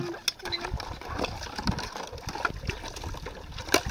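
Dishes being washed by hand in a plastic basin under water running from a hose: trickling and splashing water, with a few sharp clinks of metal dishes near the end.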